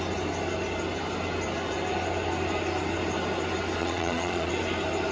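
Steady rumbling noise with a constant low hum underneath, unchanging throughout.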